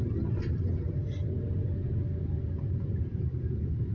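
Steady low rumble of a tour bus on the move, heard from inside the cabin: engine and road noise.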